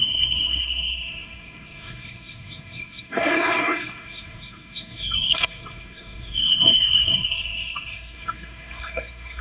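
A bird calls twice with a long, slightly falling whistle. A short steady horn-like tone sounds about three seconds in, and a single sharp click, the loudest sound, comes near the middle. A faint steady high hiss and scattered small chirps run underneath.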